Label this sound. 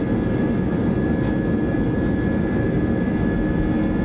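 jet engine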